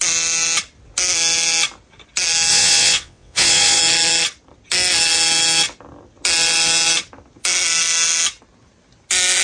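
Buzz coil (trembler spark coil) run on 12 volts, its vibrator contacts buzzing in about ten short bursts of under a second each as it is switched on and off, firing sparks across a test gap. Its adjustment may still not be quite right.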